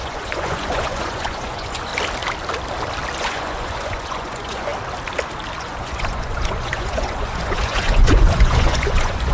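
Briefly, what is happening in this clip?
Aquarium water circulating, a steady faint trickling and gurgling.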